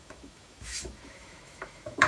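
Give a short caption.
Scissors snipping the side tabs off folded cardstock in a series of short, sharp cuts.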